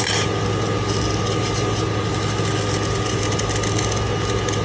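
Small paper snips cutting cardstock in faint, crisp snips over a steady low hum.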